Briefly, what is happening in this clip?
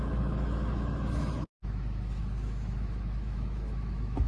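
Crawler bulldozer's diesel engine running steadily under load while it moves a manufactured home.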